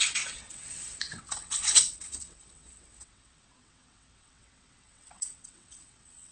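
Small plastic items handled on a workbench: a quick run of clicks and knocks, the loudest about two seconds in, then near quiet with a couple of faint taps near the end.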